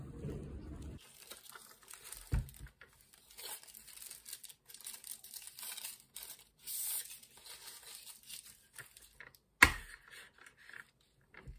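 Crinkling and tearing of a plastic straw wrapper, then one sharp, loud pop about nine and a half seconds in as the bubble tea straw is stabbed through the cup's sealed plastic film lid.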